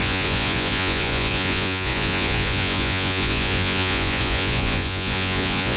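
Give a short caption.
Heavy monsoon rain pelting the windshield and body of a vehicle, heard from inside the cabin as a dense, steady hiss with scattered drop impacts, over the vehicle's engine running as it drives.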